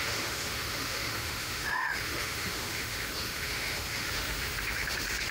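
Mallard giving a single short quack about one and a half seconds in, over a faint steady background.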